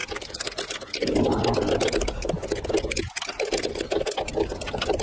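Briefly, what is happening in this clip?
Rapid metallic clicking of a 10 mm spanner ratcheting on the bolts that clamp a planer thicknesser's knife in its cutter block, as the bolts are loosened one after another. The clicking comes in runs.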